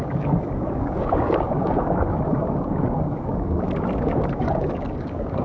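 Underwater ambience: a steady low rumbling wash of water, with faint crackling, bubbling ticks coming in about two thirds of the way through.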